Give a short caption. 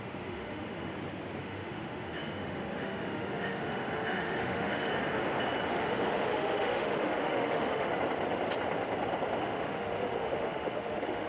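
Siemens SC-44 Charger diesel-electric locomotive and its passenger cars passing at speed.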